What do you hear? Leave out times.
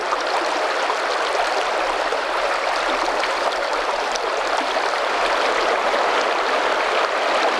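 Steady rush of a stream's running water, even and unbroken throughout.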